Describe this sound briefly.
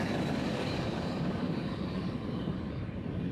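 Freight cars of a BNSF manifest train rolling past: covered hoppers, centerbeam flatcars, autoracks and tank cars rumbling and rattling over the rails. The noise is steady and loud, swelling and easing as different cars go by.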